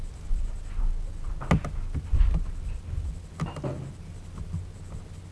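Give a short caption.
Slow computer keyboard typing: scattered single keystrokes, a few of them sharper clicks, over a low steady hum.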